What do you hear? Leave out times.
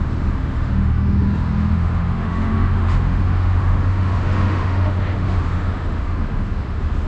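Street traffic.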